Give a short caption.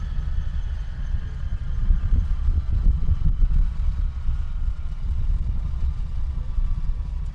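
Rolls-Royce Spey turbofan engines of a Hawker Siddeley Nimrod MR2 running, heard from behind the exhausts. A deep rumble swells and eases under a whine that falls slowly in pitch as the engines spool down.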